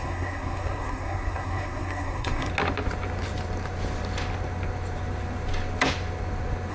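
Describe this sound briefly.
Steady low electrical hum under scattered knocks and clicks.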